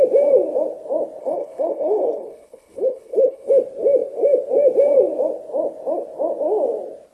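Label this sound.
owl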